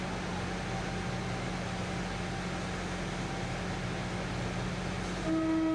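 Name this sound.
train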